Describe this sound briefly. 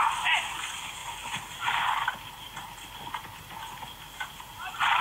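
A horse neighing.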